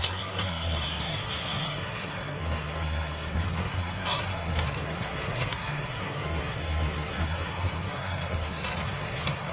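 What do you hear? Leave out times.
Someone chewing crunchy fried snack chips, with a few short sharp crunches scattered through, over a steady low hum.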